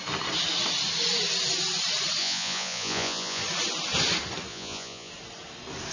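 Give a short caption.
Henry vacuum cleaner running with its metal wand in a pile of sawdust: a steady rushing hiss of suction, with many sharp little clicks and rattles as wood shavings are drawn up the tube.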